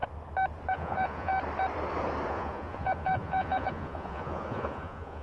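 Quest Q40 metal detector giving short repeated beeps, all at the same pitch, as the coil is swept back and forth over a buried target. There are two quick clusters of beeps with a soft hiss in the pause between them.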